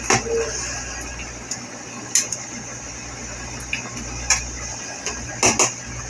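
Metal tongs clicking against a metal pan as cube steaks are laid into gravy: several sharp clicks a second or two apart, two in quick succession near the end, over a steady hiss.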